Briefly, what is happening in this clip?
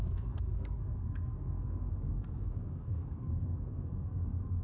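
Steady low road and engine rumble inside a moving Honda car's cabin, with occasional faint clicks.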